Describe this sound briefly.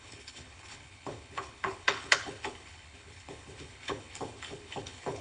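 Wooden spatula scraping and knocking against a frying pan while stirring minced pork, in scattered irregular strokes.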